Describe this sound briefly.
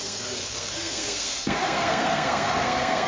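Beef burger patties frying in a hot pan, a loud steady sizzling hiss.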